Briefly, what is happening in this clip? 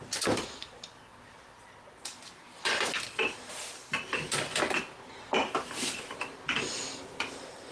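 Wooden rolling pin rolling out pastry dough on a wooden board, with irregular knocks and rubbing as the pin is worked and handled.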